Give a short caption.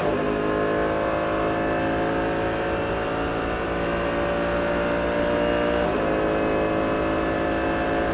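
Mercedes-AMG GT3 Evo race car's naturally aspirated V8 heard from inside the cockpit.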